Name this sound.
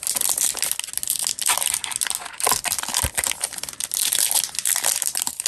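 card wrapper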